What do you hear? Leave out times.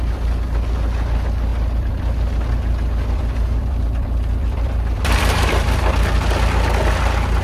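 Car cabin noise while driving in rain: a steady low rumble.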